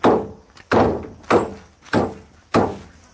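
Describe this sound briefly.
Machete chopping into a round wooden pole. A few scattered blows come first.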